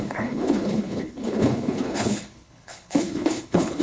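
Shirt fabric rustling as it is handled and smoothed at a sewing machine, followed by a few light clicks and knocks near the end.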